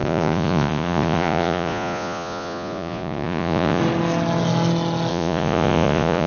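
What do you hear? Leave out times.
Several stock-bodied enduro race cars running around a short oval track, their engines overlapping and rising and falling in pitch as they accelerate, lift off and pass.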